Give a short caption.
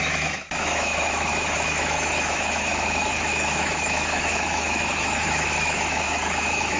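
Truck-mounted borewell drilling rig running steadily under load, its engine and air compressor driving the drill and blowing rock cuttings up out of the bore.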